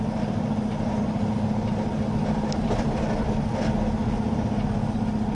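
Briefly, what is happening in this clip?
Semi-truck diesel engine idling, a steady low hum heard from inside the cab.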